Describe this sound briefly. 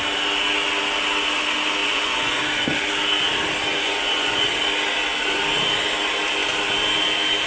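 Aicok electric hand mixer running steadily with its dough hooks turning through flour dough, a constant motor whine.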